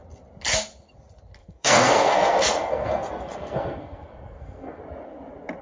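A 12-gauge pump-action shotgun fires a Remington slug that has soaked in water for 24 hours: one loud shot about one and a half seconds in, echoing and dying away over the next two to three seconds. The soaked round fires normally. A sharp click comes about a second before the shot.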